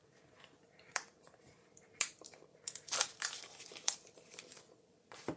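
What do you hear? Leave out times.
A pen package being unwrapped by hand: wrapping crinkling and tearing, with small knocks and clicks from handling.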